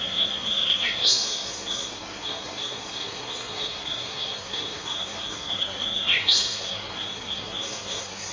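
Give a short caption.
Australian bush birds calling.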